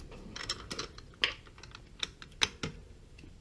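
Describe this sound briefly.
Bicycle crank-arm puller being worked with a wrench as it draws the crank arm off the spindle.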